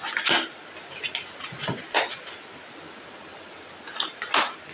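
Tarot cards being drawn from the deck and laid down: a few faint, short clicks and taps, three of them sharper than the rest.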